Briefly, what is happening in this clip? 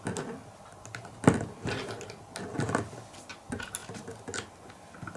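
K'nex plastic rods and connectors clicking as they are snapped together and knocked against a wooden tabletop: irregular sharp clicks in small clusters, with short pauses between.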